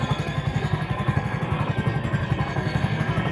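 TVS XL 100 moped's small single-cylinder four-stroke engine idling with a steady, even pulse.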